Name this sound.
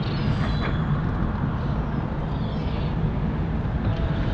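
street traffic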